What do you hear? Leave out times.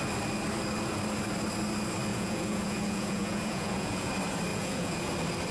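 Steady whine and rush of airliner gas turbines running on the apron, with several high steady tones over a broad rushing noise.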